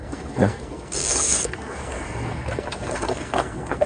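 Wind buffeting the microphone as a steady low rumble, with a brief sharp hiss a little over a second in.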